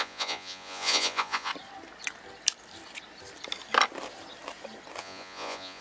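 Close-miked eating: a run of sharp mouth clicks and chewing crackles with utensil taps, and one louder bite about four seconds in.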